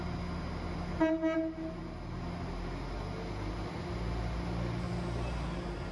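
West Midlands Railway Class 196 diesel multiple unit sounds one short horn blast about a second in. Under it, its diesel engines keep up a steady low rumble as it moves past along the platform.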